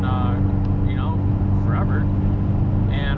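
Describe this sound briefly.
Ford Focus ST cruising at steady speed, heard from inside the cabin: a constant low engine and road drone that holds one pitch. A man's voice speaks in snatches over it.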